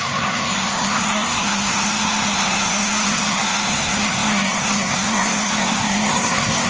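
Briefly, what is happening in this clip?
Triple-turbocharged International 6588 Super Stock pulling tractor running flat out under load while pulling the sled.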